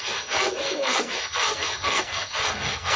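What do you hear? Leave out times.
Hand saw cutting across a wooden pole in quick, even back-and-forth strokes.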